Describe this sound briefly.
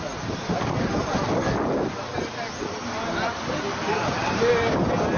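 Electric radio-controlled touring cars with 21.5-turn brushless motors racing, their motors whining in repeated rising and falling pitch glides as they accelerate and brake, over voices of people chatting.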